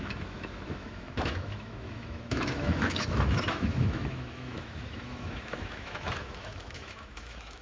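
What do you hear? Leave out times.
Off-road Jeep's engine running.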